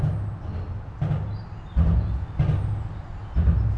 Norwich Southern Bypass, Norwich, UK - Underneath A47 Roadbridge
Recorded with a Zoom H1n with 2 Clippy EM272 mics arranged in spaced AB.
East of England, England, United Kingdom